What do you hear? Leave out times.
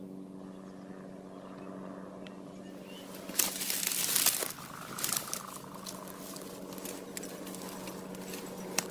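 Dry brush and grass rustling and crackling.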